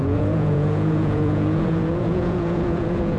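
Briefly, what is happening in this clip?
Onboard sound of a turbocharged Can-Am UTV running hard on a dirt track, with a steady rush of wind and road noise over the microphone.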